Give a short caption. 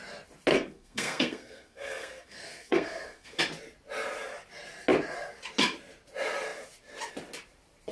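A man breathing hard during kettlebell reps.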